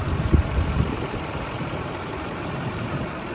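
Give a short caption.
6.6-litre Duramax turbo-diesel V8 of a Chevrolet 4500HD truck idling steadily, heard close up from the open engine bay.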